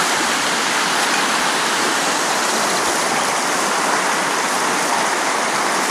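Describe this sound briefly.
The Erymanthos river flowing, a steady, even rush of water.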